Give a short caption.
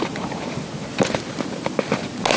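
Sharp clicks and knocks from hands working an ultralight spinning reel and rod.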